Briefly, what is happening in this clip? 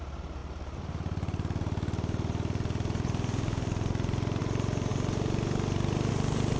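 Motorcycle engine running at road speed under the rider, with wind noise.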